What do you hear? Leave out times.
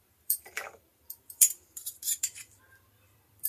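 Wet diced raw potato cubes scooped by hand out of a steel bowl of water and set down on a ceramic plate: faint, scattered soft clicks and taps, with light water sounds from the bowl.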